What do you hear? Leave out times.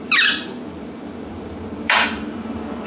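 African grey parrot giving a series of short, sharp calls, about eight in all, spaced irregularly.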